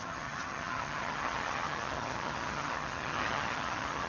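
City street traffic: cars driving past, a steady rush of engine and tyre noise.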